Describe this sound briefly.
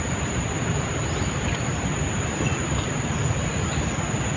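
A steady, high-pitched insect chorus that drones on without a break, over a faint low rumble.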